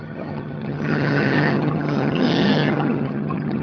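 Water rushing and lapping along the hull of a fishing kayak under way, swelling and easing unevenly, with a faint low hum underneath.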